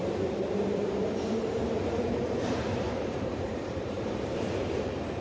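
Tashkent Metro train moving through a station, heard from inside the car: a steady rumble with a droning hum.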